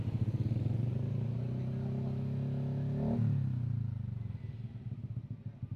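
Yamaha NMAX 155 scooter's single-cylinder four-stroke engine running through an F2racing CL Medium aftermarket exhaust. It idles with a lumpy beat, is revved up over a couple of seconds to a peak nearly three and a half seconds in, then drops quickly back to idle.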